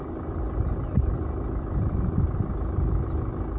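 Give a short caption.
Low rumble of a vehicle's running engine heard from a roof-mounted camera, unsteady in level.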